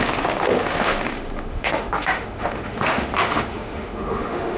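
Irregular knocks, clicks and rustling of food packaging being handled on a kitchen counter, with a plastic tray of meat set down among them.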